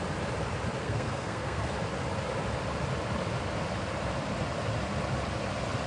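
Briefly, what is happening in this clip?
Valley stream rushing over rocks.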